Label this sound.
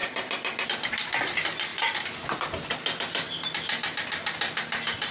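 brush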